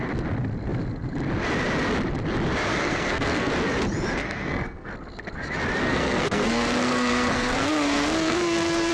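Strong wind and airflow rushing over the onboard keychain camera's microphone on an RC sailplane, loud and unsteady. About two-thirds of the way through, a steady buzzing whine comes in and steps up in pitch.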